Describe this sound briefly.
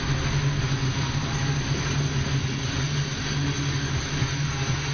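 Loaded coal hopper cars of a long freight train rolling past, wheels on rail making a steady, low, unbroken noise.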